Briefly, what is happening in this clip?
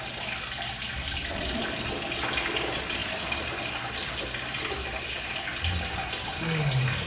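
Tap running into a restroom sink.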